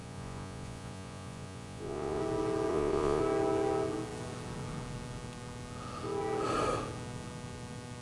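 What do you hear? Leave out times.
Air horn of an approaching CSX freight locomotive sounding a chord of several notes.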